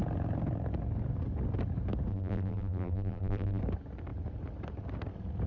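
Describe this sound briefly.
Touring motorcycle's engine running at road speed, heard from the rider's seat.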